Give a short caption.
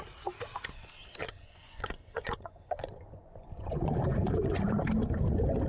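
Scuba regulator breathing heard underwater.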